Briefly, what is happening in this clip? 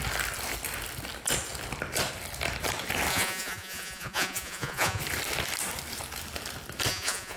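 Hands squishing and kneading a large lump of glossy slime studded with foam beads: a dense run of wet crackling and popping clicks.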